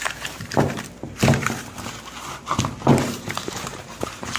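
Frozen vacuum-sealed sausage packs being handled and set down into a bag, with plastic rustling and three dull knocks, the loudest about three seconds in.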